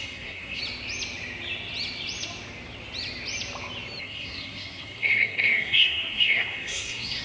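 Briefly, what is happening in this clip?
Songbirds singing.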